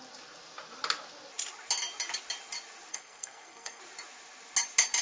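Perforated steel skimmer clicking and tapping against a steel kadai while koftas are turned in hot oil: a run of sharp clicks, loudest in a quick cluster near the end, over a faint frying sizzle.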